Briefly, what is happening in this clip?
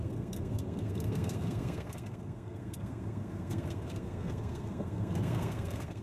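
Car driving on a dusty dirt road, heard from inside the cabin: a steady road and engine rumble, with tyres crunching the loose surface and small stones ticking against the body again and again.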